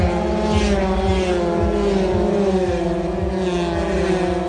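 Several 80cc racing scooter engines running at high revs, their pitch falling slowly as they go by.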